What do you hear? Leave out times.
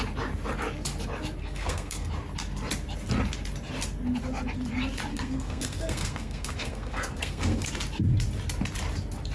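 Two dogs, one large and black and one small and long-haired, play-fighting over a plush toy ball on a tiled floor. There is panting, many quick scuffs and clicks of paws, and a few short whines.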